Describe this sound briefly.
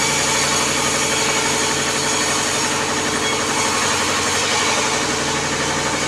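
Band sawmill running steadily with a constant machine hum. A hiss.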